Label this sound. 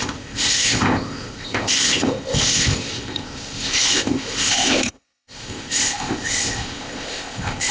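sprayer pump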